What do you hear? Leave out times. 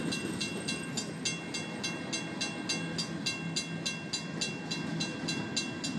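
Empty freight gondolas and rock hoppers rolling through a grade crossing, their wheels rumbling on the rails.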